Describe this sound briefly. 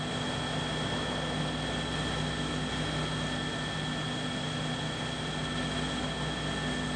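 Steady machinery hum in an olive mill, with several steady tones.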